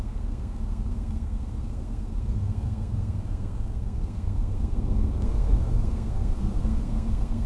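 Car driving on a highway, heard from inside the cabin: a steady low rumble of engine and road noise, somewhat louder in the second half.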